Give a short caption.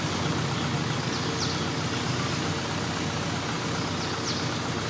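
Steady outdoor background noise with a low rumble.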